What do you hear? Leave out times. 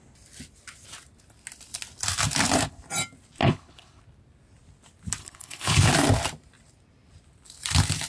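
Kitchen knife slicing through a crisp head of lettuce on a wooden cutting board: three spells of quick crunching cuts.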